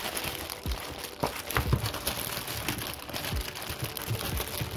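Clear plastic packaging bag crinkling and crackling as it is handled, with a few light knocks in between.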